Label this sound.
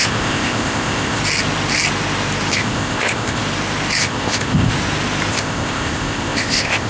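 paper scraping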